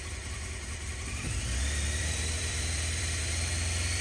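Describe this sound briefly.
Honda CBR900RR Fireblade's inline-four engine running at raised revs for a charging-system output test.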